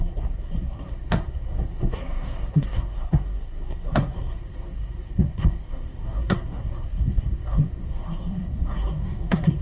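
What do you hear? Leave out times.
Pencil writing on paper: faint scratching with scattered light taps of the strokes.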